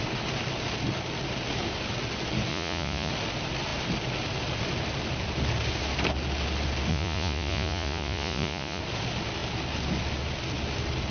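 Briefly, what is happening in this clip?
Heavy rain drumming on a moving car's windshield and body, over steady tyre and road noise.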